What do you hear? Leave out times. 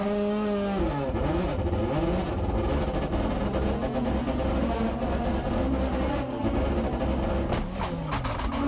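Touring race car's engine heard from inside the cockpit at a standing start: the throttle is blipped up and down several times.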